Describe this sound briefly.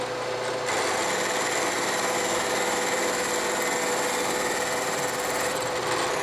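Milling machine running with an end mill cutting a metal block held in a vise.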